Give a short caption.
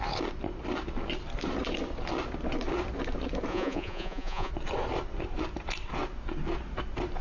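Crisp caramel biscuits being bitten and chewed: dense, irregular crunching throughout.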